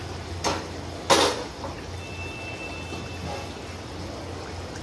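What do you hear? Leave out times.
Chicken curry simmering in a kadai over a low gas flame, with a steady bubbling.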